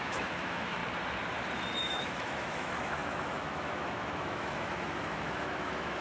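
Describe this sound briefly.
City street traffic: cars, pickup trucks and buses passing, a steady wash of engine and road noise.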